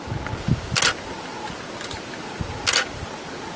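Two short, sharp clicks about two seconds apart over faint low background noise.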